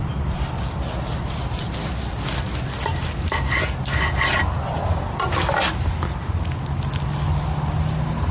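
A large knife slicing through the crusty bark of a smoked meatloaf onto a wooden cutting board: faint crunching and scraping, with a few sharper clicks about five seconds in, over a low hum.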